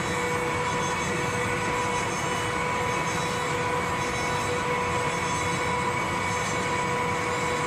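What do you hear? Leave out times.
Steady running noise of a slow-moving Amtrak passenger train heard from inside the car, wheels rolling on the rails.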